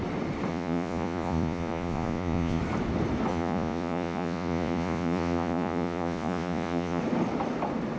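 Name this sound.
train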